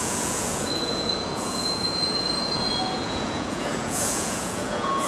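MTR Light Rail Phase I car running along the platform on its steel wheels with a steady rumble. Its wheels give a long high-pitched squeal about half a second in and a lower squeal near the end, mixed with several short bursts of hiss.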